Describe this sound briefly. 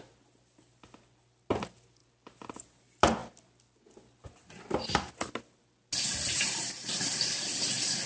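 Plastic parts of a disassembled Nespresso Vertuo Next coffee machine clicking and knocking as they are handled.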